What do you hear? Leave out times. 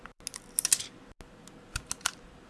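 Light plastic clicks of a pink Hello Kitty flip phone being handled: its keypad buttons pressed and the clamshell closed. The clicks come singly and scattered.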